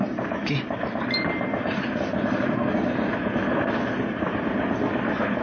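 Distant small-arms gunfire, scattered shots popping irregularly several times a second, with people's voices talking close by.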